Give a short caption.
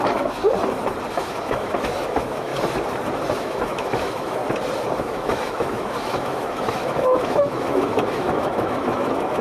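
Narrow-gauge (12¼-inch gauge) steam locomotive running with a train of coaches, with sharp clicks and knocks from the wheels on the track as it crosses a bridge.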